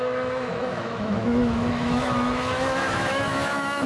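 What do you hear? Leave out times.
Renault Clio R3 rally car's two-litre four-cylinder engine driven hard, the revs climbing and falling back again and again with each gear change.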